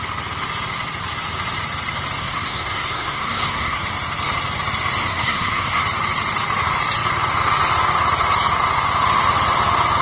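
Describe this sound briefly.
Engine of a two-wheel hand tractor converted into a brush-clearing mower, running steadily.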